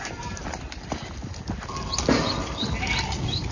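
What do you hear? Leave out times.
A flock of sheep moving about a dirt yard, their hooves scuffing and tapping on the ground, with a low rumble of wind on the microphone.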